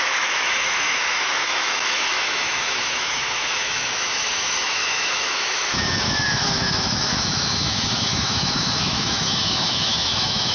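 Corded electric angle grinder cutting through a steel motorcycle frame tube with a steady grinding whine. About halfway through the sound suddenly grows deeper and fuller as the disc bites into the metal.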